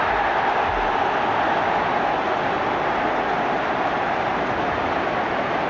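A large football crowd cheering a home goal: a dense, steady wall of many voices that eases slightly over the few seconds.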